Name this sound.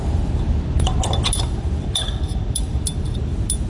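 leg extension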